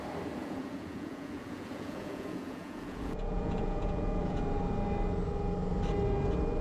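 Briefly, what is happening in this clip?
Compact track loader's engine running as the machine works and drives over the dirt, with a steady hum.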